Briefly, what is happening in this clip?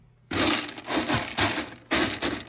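Expanded clay pellets poured from a plastic tub onto the glass floor of a tank.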